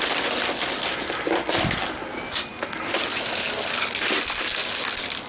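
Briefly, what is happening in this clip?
Footsteps on a concrete path and leaf litter, an irregular series of scuffs and crunches from dry leaves underfoot.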